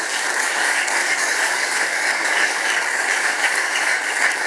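Audience applauding, a steady stretch of clapping.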